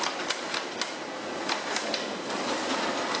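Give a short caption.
12-station poultry batching conveyor line running: a steady loud machine clatter of belts and rollers, with frequent sharp clicks and knocks.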